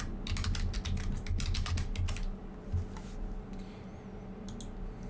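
Typing on a computer keyboard: a quick run of keystrokes for about two and a half seconds, then a few scattered single clicks.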